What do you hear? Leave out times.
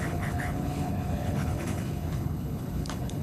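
A pencil sketching on sketchbook paper: intermittent light scratching strokes in short bursts, over a steady low background hum.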